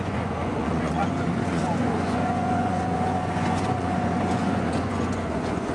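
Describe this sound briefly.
Lada Niva running along a dirt road, heard from inside the cabin.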